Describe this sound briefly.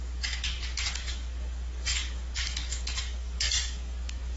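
Computer keyboard being typed on: faint, irregular runs of key clicks with short pauses, over a steady low electrical hum.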